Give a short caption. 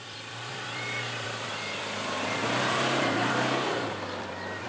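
Mahindra Scorpio 4x4 engine pulling under load as the SUV climbs a muddy dirt slope, with tyre and dirt noise from the wheels.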